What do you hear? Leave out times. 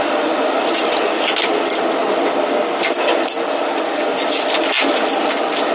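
Power drill running in two bursts, a steady motor whine over a high hiss.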